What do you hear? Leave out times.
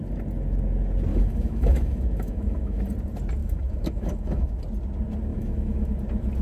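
Car driving slowly on a narrow road.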